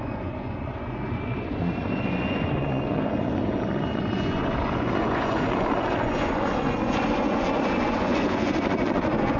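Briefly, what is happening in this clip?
PZL-Świdnik Mi-2 helicopter in display flight: the high whine of its two GTD-350 turboshaft engines over the main rotor. The sound swells and fades, and the whine's pitch drifts as the helicopter passes.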